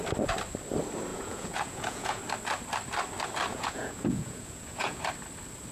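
Camera handling noise as the camera brushes against a dog's coat: irregular soft clicks and taps, with a duller bump about three and a half seconds in.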